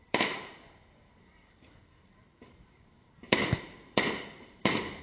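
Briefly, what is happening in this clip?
Aerial firework shells bursting: about twenty sharp bangs at irregular intervals, some in quick clusters of two or three, each trailing off in a short echo, with a few quiet gaps between volleys.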